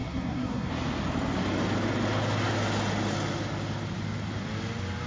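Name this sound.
fire truck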